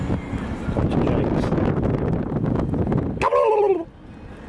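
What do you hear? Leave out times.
Vehicle running noise.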